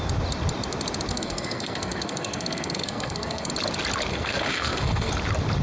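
A spinning fishing reel clicking rapidly for a couple of seconds, then splashing as a hooked carp thrashes at the surface and is scooped into a landing net.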